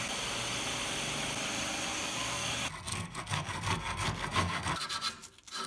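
Drill press running and boring into a small wooden piece, a steady whirring hiss with a low hum, for about three and a half seconds. Then a round hand file rasping a clamped wooden block in quick back-and-forth strokes, followed near the end by sandpaper rubbed inside the hole.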